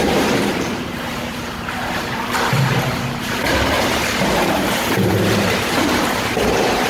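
A child swimming in a pool, her kicking feet and arm strokes splashing the water in repeated uneven surges about once a second.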